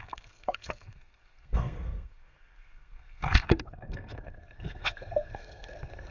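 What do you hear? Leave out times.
River water heard underwater: gurgling current and bubbles.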